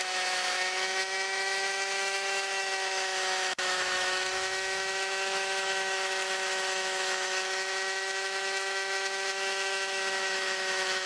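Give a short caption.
Small electric angle grinder fitted with a sanding disc running with a steady whine, its pitch dipping and wavering a little as a corn-cob ring setting is pressed against the disc and sanded.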